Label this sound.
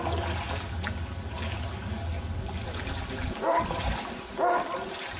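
water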